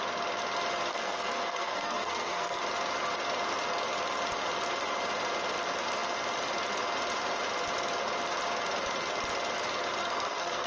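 Film projector running steadily: an even mechanical whir with a rapid, fine clatter from the film-advance mechanism.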